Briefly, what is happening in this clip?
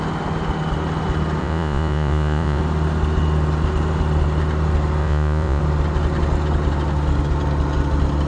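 Car engine and road noise heard from inside the cabin while driving, a steady low hum.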